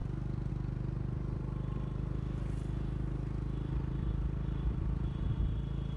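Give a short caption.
Engine of a moving motor vehicle running steadily as it drives along a road.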